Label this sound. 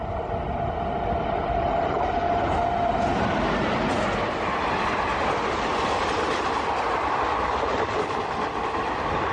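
train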